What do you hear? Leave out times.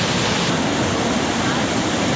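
Loud, steady rush of heavy whitewater from the Athabasca River's waterfall and rapids.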